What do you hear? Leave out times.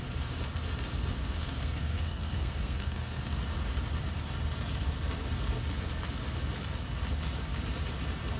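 A large white flare of potassium nitrate, sulfur and flake aluminium composition burning with a steady sizzling hiss.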